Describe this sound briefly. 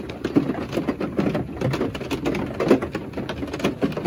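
Rain pattering on a Mercedes car, heard from inside the cabin: a dense, irregular patter of drops that keeps on steadily.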